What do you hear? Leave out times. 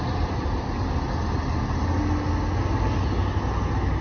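Heavy diesel dump truck engines running steadily with a deep hum, with a few short air-brake hisses.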